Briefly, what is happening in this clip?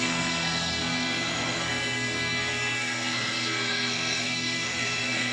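Makita track saw running on its guide rail, cutting a sheet of plywood.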